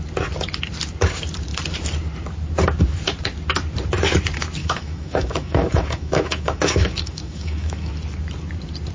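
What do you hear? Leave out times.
Thick slime being squeezed and kneaded by hand, giving off faint, irregular sticky pops and crackles, some in quick clusters and a few louder snaps, with a couple of short quieter pauses.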